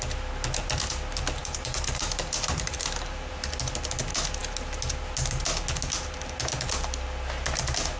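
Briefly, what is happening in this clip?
Typing on a computer keyboard.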